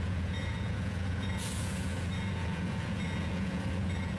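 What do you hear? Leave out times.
Amtrak diesel locomotives running close by with a steady low drone, the trailing GE B32-8WH's engine loudest.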